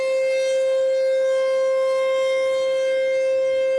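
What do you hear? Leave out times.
American Signal T-128 rotating electromechanical siren sounding a steady alert tone.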